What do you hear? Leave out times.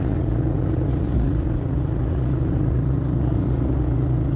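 Motorcycle engine running at a steady speed on the move, a constant low hum under a dense rushing noise.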